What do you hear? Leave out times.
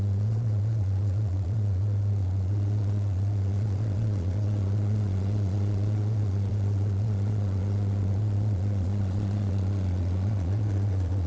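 Cabin drone of a Bombardier DHC8-Q400's Pratt & Whitney PW150A turboprop and six-blade propeller, heard through the cabin window seat during the climb.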